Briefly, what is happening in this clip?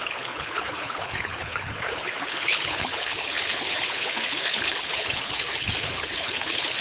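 Fast floodwater rushing and swirling through a brick culvert under a small bridge, a steady rushing of water. Now and then a low rumble of wind buffets the microphone.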